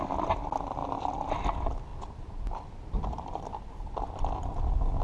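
Quick ratcheting ticks of a bicycle freewheel as the bike coasts, over a low rumble that grows heavier near the end.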